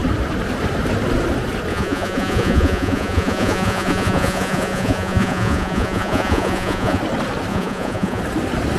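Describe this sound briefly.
Wind gusting on the microphone over sea waves lapping, an uneven rumbling rush that swells in places.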